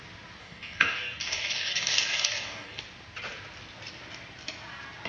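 Rolled paper slips shaken in a clear plastic cup, rattling for about a second and a half after a sharp click, as lots are drawn. A few light clicks and paper rustles follow as a slip is taken out and unrolled.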